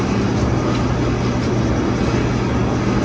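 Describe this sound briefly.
Steady low machine hum, with a few scattered sharp clicks and taps of tools and parts as a turbocharger is fitted by hand onto a 6.0 Powerstroke diesel engine.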